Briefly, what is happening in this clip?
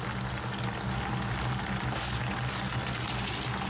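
Daikon, fried tofu and pork simmering in broth in a frying pan, bubbling steadily, with scattered clinks and taps of a metal spoon and wooden utensil against the pan. A steady low hum runs underneath.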